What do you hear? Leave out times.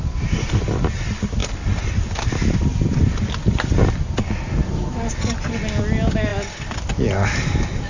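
Wind rumbling on the microphone, with a person's voice coming through in a few brief snatches.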